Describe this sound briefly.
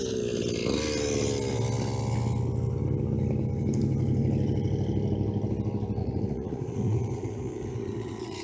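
Modified 30.5cc two-stroke gasoline engine of an HPI Baja RC car.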